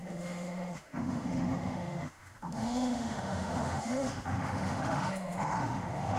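Dogs growling in play while tugging on a stuffed toy, a low continuous rumble broken by a couple of short pauses. A brief louder, higher sound comes near the end.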